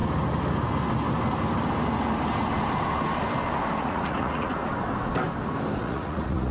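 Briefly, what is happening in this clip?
DR/DB class 772 diesel railbus ("Ferkeltaxe") running as it moves off past the platform.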